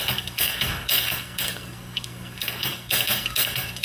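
Technics RS-M275 cassette deck's transport buttons and mechanism clicking and clunking as it is run through its modes, the clicks mostly in pairs about twice a second with a pause about halfway through, over a steady low hum. The transport now engages because its slipping drive belt has been treated with rosin anti-slip compound.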